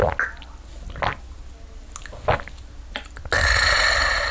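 A man knocking back a shot of soju: a few soft swallowing and mouth sounds, then about three and a half seconds in a sudden loud, raspy exhaled breath after the drink that trails off over about a second.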